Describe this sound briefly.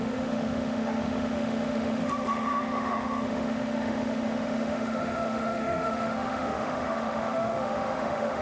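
Cincinnati 750-20 VerciPower CNC mill's X-axis table feed drive whining as the table traverses, over a steady machine hum.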